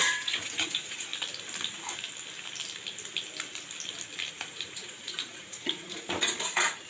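Hot oil in an iron kadhai crackling and sizzling lightly as fried fish pieces are lifted out with a slotted spoon. A scraping clatter comes just after the start and a sharp knock of a utensil against the pan about six and a half seconds in.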